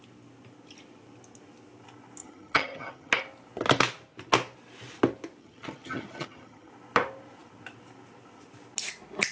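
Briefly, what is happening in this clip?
Kitchen handling sounds: sharp plastic clicks and knocks of a snap-lock food container and dishes being handled. A couple of single clicks come first.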